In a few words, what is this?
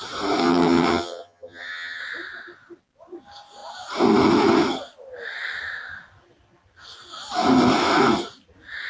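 person snoring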